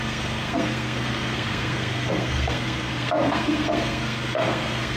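Steel loading ramps at the back of a flatbed truck being shifted into place: a handful of irregular knocks and clanks, the loudest a little over three seconds in, over a steady low hum.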